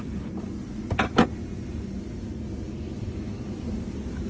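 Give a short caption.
Knocks from the boot floor panel of a Suzuki hatchback being lifted and handled.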